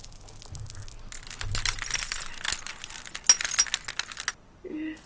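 Metal spoon scraping and clicking as it scoops firm ice cream out of a tub: a quick run of scrapes starting about half a second in and stopping near the end. A short hummed "mm" follows.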